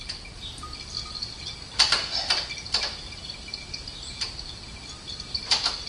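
Brake fluid dripping through the bleed hose into a catch bottle as a motorcycle's rear brake is bled: two groups of three short drips about half a second apart.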